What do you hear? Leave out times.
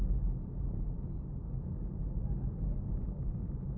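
Car driving, heard from inside the cabin: a steady low rumble of engine and road noise.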